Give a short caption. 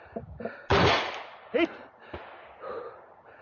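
A few separate gunshots on a practical-shooting stage, with hard breathing between them.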